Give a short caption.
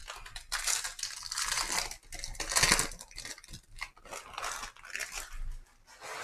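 Foil wrappers of 2021 Topps Series 1 Jumbo baseball card packs being torn open and crinkled by hand, in irregular bursts of crackling with short pauses as the cards are handled and stacked.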